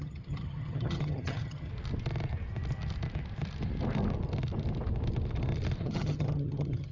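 Wind buffeting a camera microphone on a moving bicycle, over a steady low rumble of the ride. There are two sharp knocks, about one and a half seconds in and near the end.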